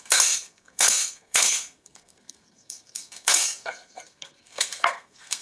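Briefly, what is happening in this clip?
Bostitch pneumatic nailer driving nails into wooden boards.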